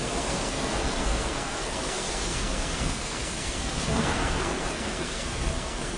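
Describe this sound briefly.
Thunderstorm.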